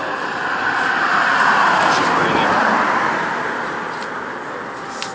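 A road vehicle passing close by: a rushing traffic noise that swells to a peak about one and a half seconds in and then fades away.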